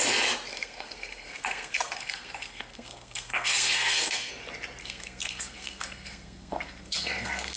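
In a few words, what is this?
noodle slurping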